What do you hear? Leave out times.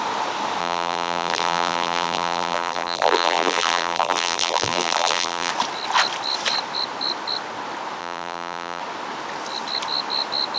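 Stream water running steadily.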